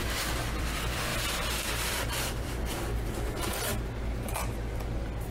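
Unboxing sounds: cardboard packaging, a paper manual and foam sheeting being handled, with soft rustling and rubbing and a few brief clicks.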